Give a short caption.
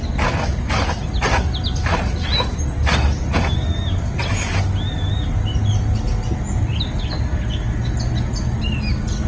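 Small birds chirping and twittering throughout over a low outdoor rumble.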